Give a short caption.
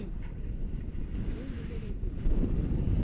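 Wind from a tandem paraglider's flight buffeting an action camera's microphone.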